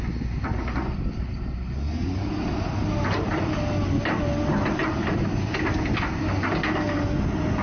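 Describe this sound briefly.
Komatsu hydraulic excavator's diesel engine running while the boom, arm and bucket move, with repeated metallic knocks and clanks from the linkage.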